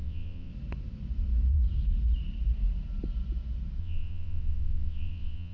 the sounscape caught on a fence with contact microphones
Georgioupoli, Greece, 3 May 2019